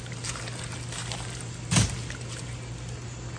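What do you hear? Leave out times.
Collard greens being stirred in a steaming cast-iron Dutch oven.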